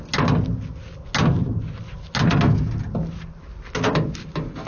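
Hollow metal knocks and thumps from the excavator's grilled sheet-metal engine-compartment side door being swung shut against its frame. The loudest knock comes about two and a half seconds in.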